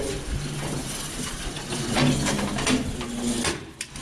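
Three sharp knocks in the second half, about two-thirds of a second apart, the last one the loudest, over faint voices and handling noise.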